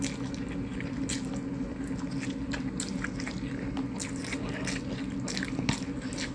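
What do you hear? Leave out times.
Close-up chewing of spicy instant noodles and pan-fried dumplings: many small wet mouth clicks and smacks over a steady low hum.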